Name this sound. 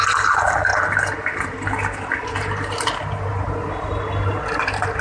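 pouring liquid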